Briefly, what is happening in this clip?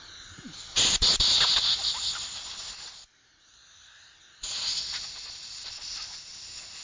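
Compressed-air blow gun hissing in three long blasts.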